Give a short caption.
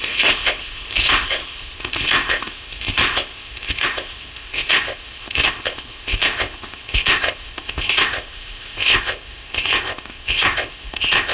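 A kitchen knife thinly slicing bitter gourd on a bamboo cutting board.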